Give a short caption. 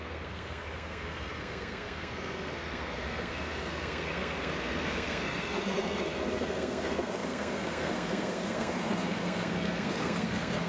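Colas Rail Freight class 56 diesel locomotives hauling a railhead treatment train past at low speed.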